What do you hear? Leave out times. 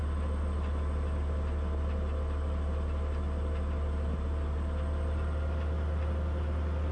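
Steam locomotive running steadily along the narrow-gauge line, heard from a camera mounted on it: a loud, unchanging low rumble with faint steady tones above it.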